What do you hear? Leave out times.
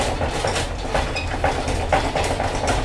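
Metal honey extractor spinning frames of honeycomb.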